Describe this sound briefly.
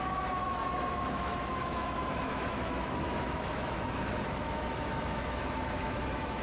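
Fire engine's mechanical siren winding down after a brief blip.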